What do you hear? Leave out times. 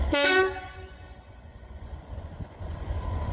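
Class 37 diesel locomotive with its English Electric V12 engine departing.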